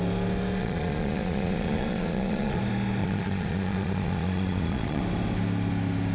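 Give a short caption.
Yamaha MT-10's 998 cc crossplane inline-four engine under way, its revs climbing and falling in turn.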